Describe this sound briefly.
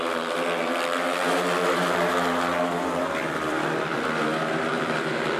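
A pack of speedway motorcycles racing at full throttle, their 500 cc single-cylinder methanol engines giving a dense, high engine note that rises and falls as the riders go through the bends.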